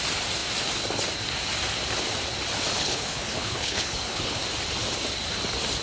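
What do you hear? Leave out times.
A steady high-pitched insect trill, typical of night crickets, over a continuous rustling hiss.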